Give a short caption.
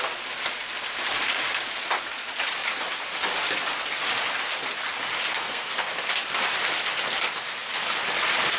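Hailstorm with heavy rain: a steady dense hiss of falling rain with many sharp clicks and taps of hailstones striking throughout.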